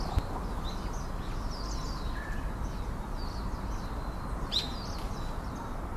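Birds chirping over a steady outdoor hiss: many short high chirps throughout, with one sharper call about five seconds in.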